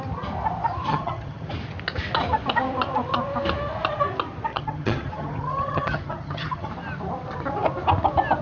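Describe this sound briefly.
Chickens clucking with short calls throughout.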